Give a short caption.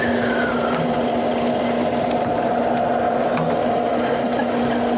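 Steady hum of spacecraft cabin ventilation fans and equipment, holding one constant low tone, with a few light clicks and knocks scattered through it.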